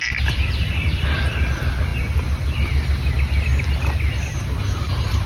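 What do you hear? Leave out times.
Outdoor background of a low, steady rumble like wind on the microphone, with a few faint bird chirps.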